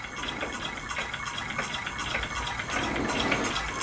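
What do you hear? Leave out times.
Small solenoid beam engine running, its open contact breaker and solenoid plunger making a quiet, even metallic ticking in rhythm with the flywheel.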